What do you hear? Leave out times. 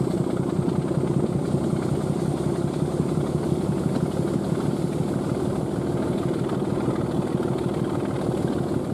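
Diesel multiple unit running along the line, heard from a window on board: a steady engine drone and rumble of wheels on the rails.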